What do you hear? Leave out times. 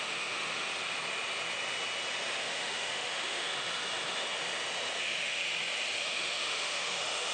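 ShopBot CNC router spindle running at 16,000 RPM with a 1/4-inch roundnose bit carving pink foam, with its dust extraction running: a steady high whine over a loud rush of air.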